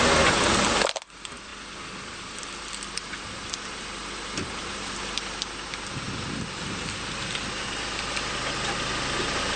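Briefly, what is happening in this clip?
A car running close by while its tyre rolls over and crushes foil cups.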